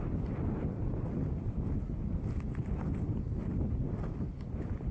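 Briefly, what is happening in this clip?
Wind buffeting the camera microphone in gusts, with footsteps crunching on a stony dirt track.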